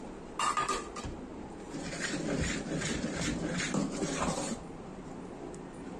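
A couple of sharp metal clinks about half a second in, then a metal spoon stirring thick idli batter in an aluminium pot, scraping and clinking against the sides in repeated strokes for about three seconds.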